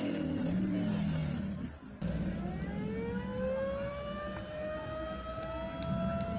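Vehicle engine running with a low rumble. After a sudden break about one and a half seconds in, a whine rises in pitch over a couple of seconds and then holds steady over the running engine.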